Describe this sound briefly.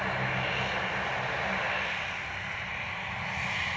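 Airliner engines running loud, a continuous rushing noise with a low hum.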